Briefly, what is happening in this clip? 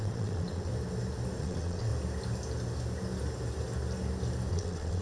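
Steady rumble of a restaurant kitchen's wok station, with the burner and exhaust hood running.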